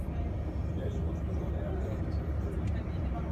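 Steady low rumble of a passenger boat under way, with faint passenger voices in the background.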